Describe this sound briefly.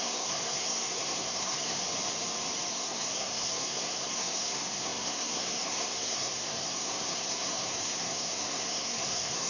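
Large TDW 350D extrusion blow moulding machine running: a loud, steady mechanical drone with a strong high hiss and a few faint steady tones.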